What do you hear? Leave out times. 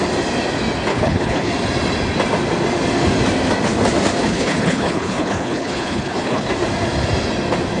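Covered hopper cars of a long freight train rolling past at close range: a steady rumble of steel wheels on rail, with a constant clickety-clack from the wheels crossing rail joints.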